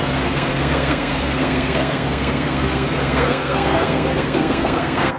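Catamaran's motor running steadily with a pulsing low drone, under wind on the microphone and water rushing past the hull. The sound cuts off sharply near the end.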